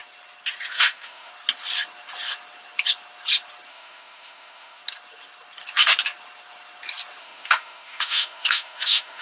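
A soft cloth patting and rubbing over damp, embossed magazine paper glued to a card base, blotting the water and rubbing-alcohol spray before the next spray. A series of short, dry swishes comes in two bursts, with a pause of about two seconds midway.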